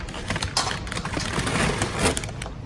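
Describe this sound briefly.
Paper fast-food packaging handled close by: a paper takeaway bag and wrappers rustling and crinkling, with scattered small clicks and taps. The rustling comes in several longer spells between quieter handling.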